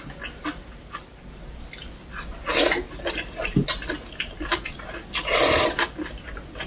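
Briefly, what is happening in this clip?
Close-up eating sounds of spicy whelk noodles and water parsley pancake being chewed.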